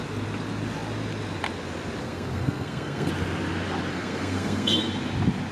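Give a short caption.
Steady low mechanical hum from the Peugeot 308 CC's folding hardtop mechanism, set going by the remote key, with a few faint clicks.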